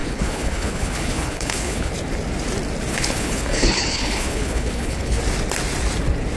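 Leaves rustling and a few sharp snaps as young ground elder stems are picked by a gloved hand in a dense patch.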